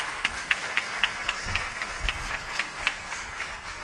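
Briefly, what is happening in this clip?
Audience applauding with many hands clapping.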